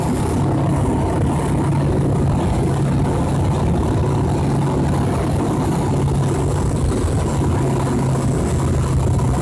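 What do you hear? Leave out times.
Light aircraft's piston engine and propeller heard from inside the cockpit in cruise: a loud, steady drone with a rushing noise over it.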